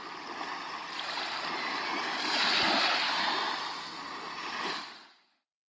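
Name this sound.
ocean waves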